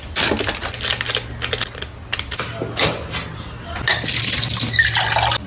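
Handling sounds at a kitchen counter: clicks and knocks of a cardboard box, a plastic packet and a small steel cup. Near the end comes a short hissing stretch of pouring from the steel cup into a plastic tray of fuller's earth powder. A low steady hum runs underneath.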